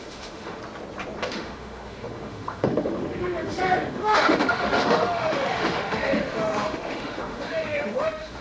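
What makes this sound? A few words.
bowling pins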